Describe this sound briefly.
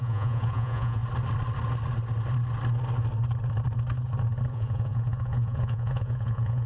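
Ice yacht sailing fast over ice: a steady rumble of its runners and hull on the ice, with rushing wind noise that swells and eases a little.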